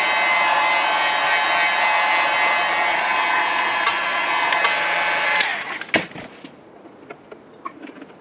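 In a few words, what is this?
heat gun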